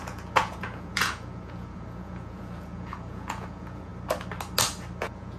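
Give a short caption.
Small clear plastic box being handled on a desk.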